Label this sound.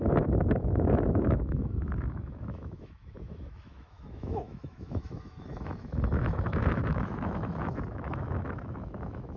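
wind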